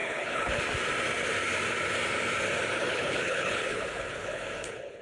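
Handheld hair dryer blowing steadily on wet hair. Near the end there is a click and the airflow rush dies away as it is switched off.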